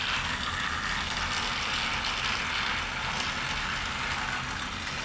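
Battery-powered TrackMaster Rebecca toy engine, fitted with James's motor, running along plastic track pulling a train of wagons: a steady whir of motor and gears with wheel rattle, fading slightly as it moves away.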